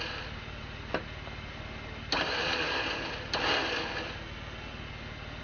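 Jeep engine idling steadily, with a sharp click about a second in and two short, sudden louder bursts a little over a second apart.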